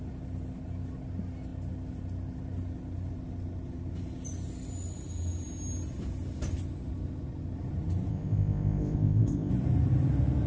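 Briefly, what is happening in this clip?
City bus engine heard from inside the bus: a steady low running at the stop.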